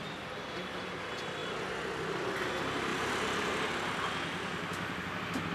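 Street traffic noise: vehicle engines running steadily, growing louder from about two and a half seconds in and easing again near the end.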